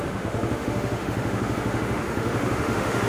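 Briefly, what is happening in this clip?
Street traffic: a motorcycle engine running steadily close by, with cars and motorbikes passing.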